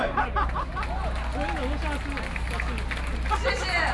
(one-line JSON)
{"title": "Ketagalan Boulevard, Zhongzheng District - Speech", "date": "2013-08-18 20:56:00", "description": "Protest, Self-Help Association of speech, Sony PCM D50 + Soundman OKM II", "latitude": "25.04", "longitude": "121.52", "altitude": "8", "timezone": "Asia/Taipei"}